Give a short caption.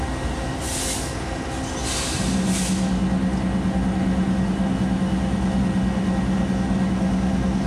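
Norfolk Southern diesel locomotive moving slowly, its engine a steady low hum.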